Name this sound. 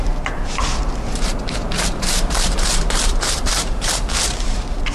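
hair tools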